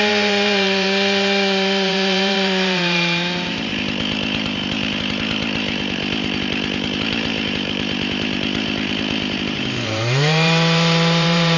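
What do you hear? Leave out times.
Stihl two-stroke chainsaw running at full throttle, cutting low into a rotten pine stump, its engine note sagging slightly under load.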